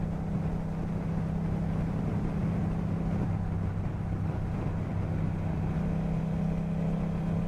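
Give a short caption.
Yamaha MT-07's parallel-twin engine through an Akrapovic exhaust, running steadily at cruising speed on the move.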